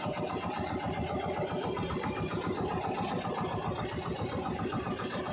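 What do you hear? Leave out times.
Small outrigger fishing boat's engine running steadily with a fast, even beat.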